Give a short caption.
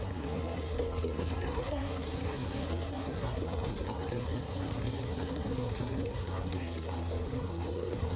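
Drag-racing cars' engines running at the starting line, a loud steady rumble.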